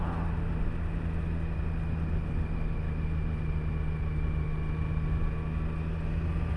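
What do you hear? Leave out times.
Triumph Street Triple 765 RS's three-cylinder engine running steadily from onboard the moving motorcycle. The engine note shifts in pitch a couple of times.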